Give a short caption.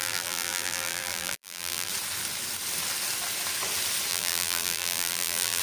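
Chopped okra sizzling steadily in hot cooking oil in a frying pan as it is stirred with a spatula.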